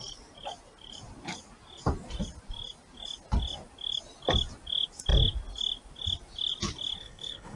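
An insect chirping steadily in short high pulses, about three a second. A few dull footsteps sound on the aluminium bleachers, the loudest about five seconds in.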